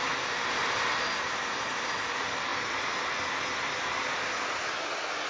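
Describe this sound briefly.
Flex angle grinder grinding down weld seams on a welded steel frame: a continuous hiss of the disc on steel over the motor's steady whine, which wavers a little in pitch.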